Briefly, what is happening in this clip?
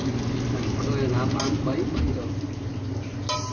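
Fried rice sizzling in a hot wok while a metal ladle scrapes and knocks against the pan, pushing the rice out onto plates.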